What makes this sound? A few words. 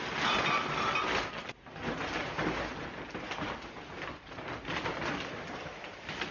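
plastic bag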